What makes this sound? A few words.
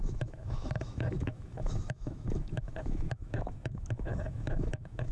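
footsteps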